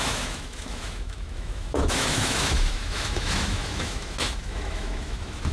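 A thin plastic packaging bag crinkling and rustling as it is handled, with a louder rustle about one and a half seconds in and a short sharp click a couple of seconds later.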